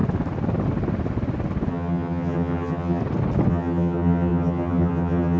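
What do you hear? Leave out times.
Encon Crompton Greaves Princess ceiling fan running at speed, its blades sweeping past close to the microphone.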